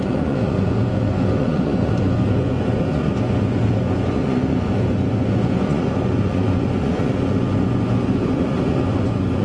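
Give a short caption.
Cabin drone of a Canadair Regional Jet's twin rear-mounted turbofan engines running steadily, heard from inside the passenger cabin.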